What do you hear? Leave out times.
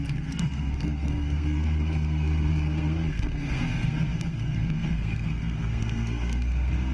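A Biland SA250 kart's four-stroke engine heard from on board, racing on a wet track. Its pitch climbs steadily under throttle.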